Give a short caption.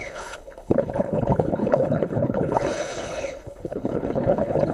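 Scuba regulator breathing underwater: a short hissing inhale through the demand valve.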